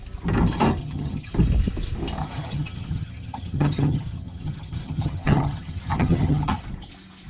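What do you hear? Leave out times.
Fuel being poured from a plastic jug through a clear hose into a fuel cell, coming in irregular bursts, with bumps and knocks from handling the jug and hose.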